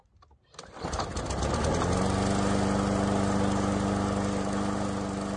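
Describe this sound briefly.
Toro Recycler walk-behind lawn mower's single-cylinder engine starting.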